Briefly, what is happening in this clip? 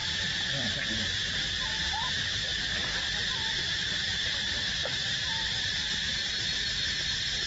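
Steady, even drone of insects.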